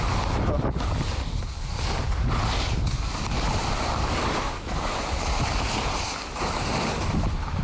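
Skis scraping and sliding over snow during a downhill ski run, under heavy wind noise on the microphone, surging and easing with the turns.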